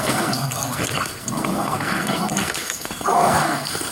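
Two Australian Labradoodles growling at each other as they play-fight, with a louder flurry of growls a little after three seconds in.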